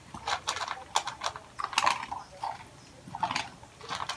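Dogs, an Akita puppy among them, eating dry kibble from their bowls: quick, crisp crunching and rattling clicks in short bursts with brief pauses.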